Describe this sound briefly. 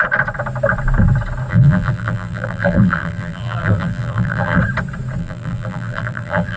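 Sounds aboard a small fishing boat: a steady low hum with frequent irregular knocks and taps on the hull and deck.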